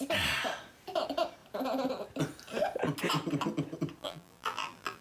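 A woman laughing in repeated short bursts, with a word spoken among the laughs.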